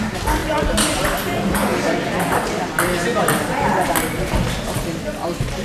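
Irregular sharp clicks of table tennis balls striking bats and tables from rallies around a sports hall, over a background murmur of voices.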